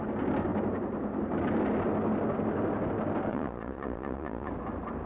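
An excavator digging: a low rumble with rock and gravel clattering as the bucket bites, loudest about one and a half seconds in.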